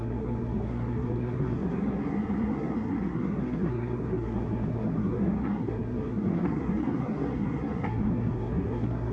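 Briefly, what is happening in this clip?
Kubota KX121-3 mini excavator's diesel engine running steadily as the boom and bucket dig and move soil. The engine hum swells and eases a little with the hydraulic work, and there are a few faint ticks.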